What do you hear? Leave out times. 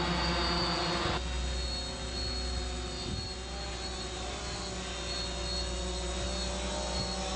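DJI Phantom quadcopter in flight, its four electric motors and propellers giving a steady buzzing hum whose pitch wavers slightly as it holds position.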